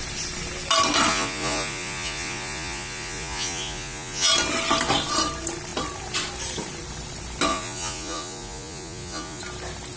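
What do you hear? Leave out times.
Mutton curry masala sizzling in a hot kadai, a steady hiss.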